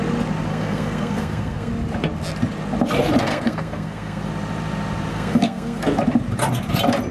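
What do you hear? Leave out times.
Backhoe's diesel engine running steadily under hydraulic load, while its steel bucket scrapes and knocks against rock and hard clay in a deep trench, with many sharp clanks and scrapes.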